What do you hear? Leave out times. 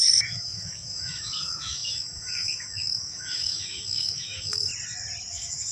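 Insects trilling in a steady, high-pitched chorus.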